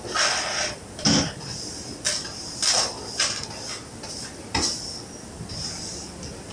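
Stiff-bristled hand brush sweeping small fragments of broken glass across a ceramic tile floor into a plastic dustpan, in short scratchy strokes. There is a sharp knock about a second in and another about four and a half seconds in.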